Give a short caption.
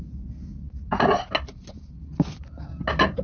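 Dishes and cutlery clinking and clattering.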